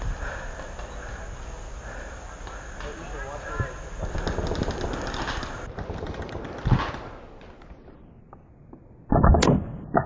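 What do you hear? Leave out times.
Rapid footsteps of a player running across dry pine-needle ground, with voices shouting in the background.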